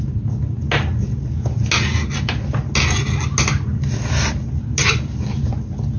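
Leather lace being worked through the lacing holes of a baseball glove's web: a few sharp clicks and rasping scrapes of lace against leather, the longest scrape in the middle.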